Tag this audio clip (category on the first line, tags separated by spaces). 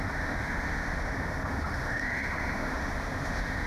Soundscapes > Nature
modified-soundscape data-to-sound raspberry-pi natural-soundscape soundscape weather-data phenological-recording sound-installation Dendrophone nature field-recording artistic-intervention alice-holt-forest